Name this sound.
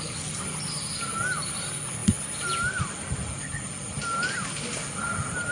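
bird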